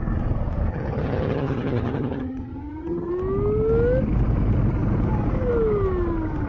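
Loud rushing whoosh with a siren-like tone that rises in pitch, breaks off about four seconds in, then falls again near the end.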